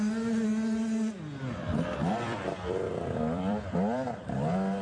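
Enduro motorcycle engine revving loudly. It holds high revs for about a second, then drops back and rises again several times as the bike passes close by.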